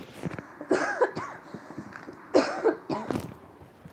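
A person coughing in two short bouts, about a second in and again about two and a half seconds in.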